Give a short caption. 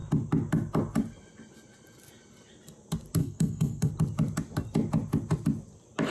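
Kitchen knife rapidly chopping garlic cloves on a plastic cutting board.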